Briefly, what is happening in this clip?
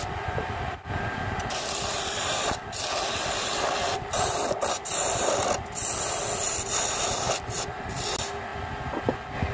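A hand chisel cutting a mahogany blank spinning on a wood lathe: a continuous rasping scrape of the steel tool on the turning wood.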